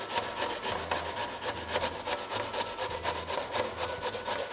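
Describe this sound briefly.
Onion being rubbed back and forth on a stainless-steel hand grater: a continuous run of quick rasping scrapes.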